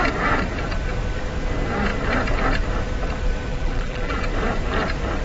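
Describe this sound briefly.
Small electric motor and gearbox of an RC scale crawler running slowly under load, a faint buzzing whine with irregular ticking and clicking as the tires grip and slip on rock.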